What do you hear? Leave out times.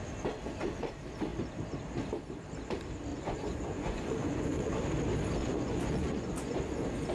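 Wheels of a moving passenger train clattering over rail joints and points, heard from aboard: a steady rumble with rapid, irregular clicks.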